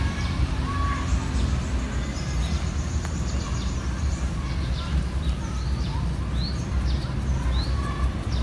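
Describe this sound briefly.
Outdoor ambience: a steady low rumble with short, high chirps scattered through it.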